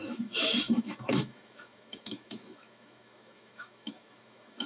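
Computer mouse clicks while operating charting software: a short rustle, then one loud sharp click about a second in, followed by several faint scattered clicks.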